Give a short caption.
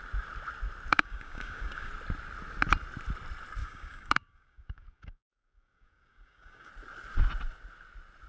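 Sea surf washing and foaming around rocks and the wader's legs.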